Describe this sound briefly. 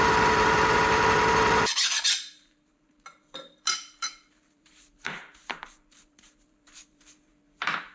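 Belt grinder running with steel pressed against the abrasive belt, throwing sparks: a steady grinding hiss over the motor's whine.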